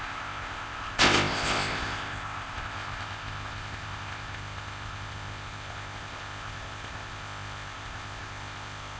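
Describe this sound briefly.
Woodland Mills HM126 bandsaw mill's engine running steadily.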